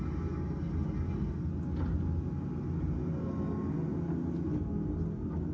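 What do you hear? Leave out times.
Caterpillar 568 log loader's diesel engine running steadily as the grapple works, with a few scattered knocks and clunks from the grapple and logs.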